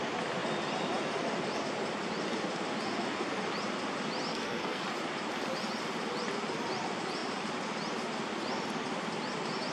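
Steady outdoor background hiss, with a short high chirp repeating about once a second.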